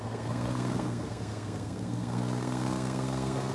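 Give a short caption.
Engine of a motor vehicle running steadily as it drives along, heard from on board.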